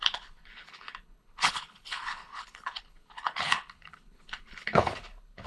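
A small cardboard box and its paper packaging being handled and opened by hand: irregular rustling, crinkling and scraping in short bursts, the sharpest about one and a half, three and a half and four and a half seconds in.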